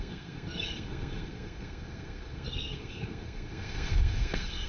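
A golf club striking bunker sand on a bunker shot: a single sharp hit about four and a half seconds in. Wind buffets the microphone, growing louder shortly before the strike, and a bird chirps twice.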